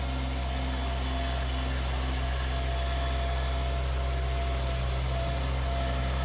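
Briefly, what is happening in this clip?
Bobcat mini track loader's diesel engine running steadily under work as it carries and dumps dirt, with a steady whine over the low engine drone.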